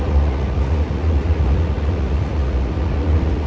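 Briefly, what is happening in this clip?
Steady low rumble of a moving passenger train heard from inside the carriage.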